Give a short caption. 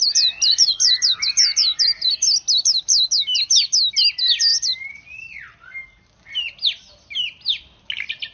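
Small songbirds singing.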